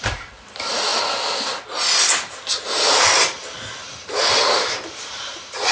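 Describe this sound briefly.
A person blowing up a rubber balloon by mouth.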